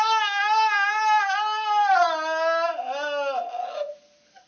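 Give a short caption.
A man's voice belting one long, high held note with a wide vibrato, unaccompanied.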